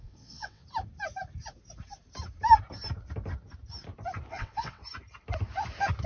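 French bulldog whimpering in a run of short, high whines, some falling in pitch, most of them bunched in the second half, over a faint low rumble.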